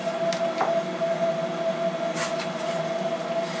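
Steady background hum with a few faint light clicks.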